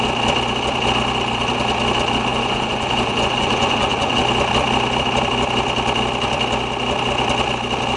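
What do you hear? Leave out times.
Snowmobile engine running steadily, close to the microphone.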